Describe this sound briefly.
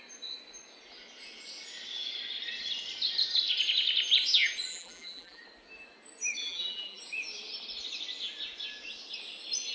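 Several small songbirds singing and chirping, with quick repeated high notes and trills throughout.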